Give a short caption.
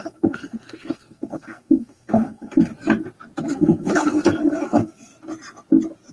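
Handling noise from a webcam being moved and brushed against a hoodie: irregular knocks, clicks and fabric rustling.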